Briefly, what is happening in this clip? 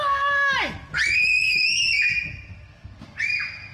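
A child's voice squealing and crying out while going down an enclosed plastic tube slide.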